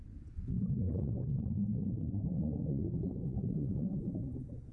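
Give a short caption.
A scuba diver's breathing regulator heard underwater.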